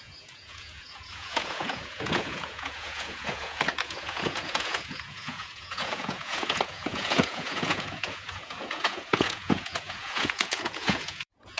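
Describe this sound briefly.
Dense crinkling and rustling of a plastic fruit bag and banana leaves as a bagged banana bunch is handled.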